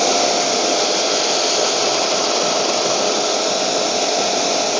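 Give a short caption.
Pressure washer running steadily, its motor whine mixed with the hiss of water spraying onto the fins of an air conditioner's outdoor unit to wash out the dirt.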